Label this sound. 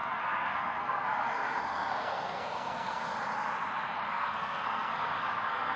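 airplane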